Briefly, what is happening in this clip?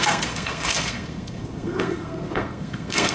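Metal tongs and a spatula clinking and scraping while handling a slab of smoked baby back ribs on aluminium foil: a scattered run of short clicks and rustles.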